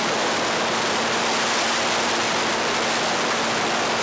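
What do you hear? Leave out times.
RC model airplane's motor and propeller running steadily at high throttle, heard from a camera mounted on the plane, with a steady drone and a rush of airflow noise.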